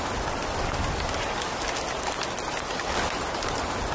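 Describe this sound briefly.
Steady rain falling, with occasional sharper drop taps.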